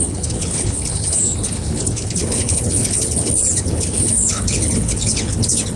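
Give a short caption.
Many hummingbirds chittering at feeders: a dense stream of thin, high-pitched chips and squeaks, with a few short falling squeals.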